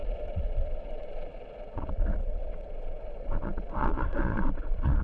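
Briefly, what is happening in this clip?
Underwater sound picked up by a camera in a waterproof housing on a speargun: a muffled rush of water and bubbling with a low rumble, broken by many knocks and clicks as the gun and the speared grouper move.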